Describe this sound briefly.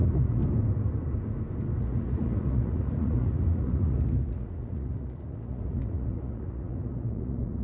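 Car road noise and engine rumble while driving.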